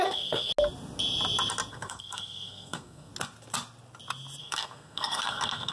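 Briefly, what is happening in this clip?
Fire alarm sounding a high tone in on-off blasts, over sharp metallic clicks and rattles as a key is turned in a Simplex fire alarm pull station and its cover is opened to reset it.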